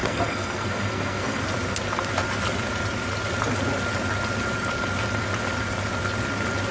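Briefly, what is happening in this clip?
Pork intestines deep-frying in a pan of hot oil, bubbling and sizzling steadily.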